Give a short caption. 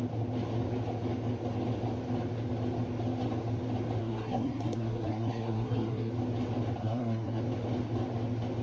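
A steady low hum with a droning pitch, holding the same level throughout without swells or breaks.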